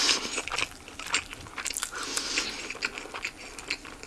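Close-miked eating: a person biting into and chewing food, with a scatter of small, sharp mouth clicks.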